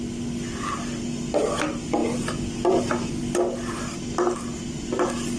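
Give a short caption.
Metal spoon scraping and clinking against a stainless steel mixing bowl while cake batter is poured out into a metal cake pan.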